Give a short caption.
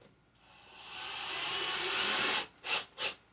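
Power drill driving a screw into the bookcase panel.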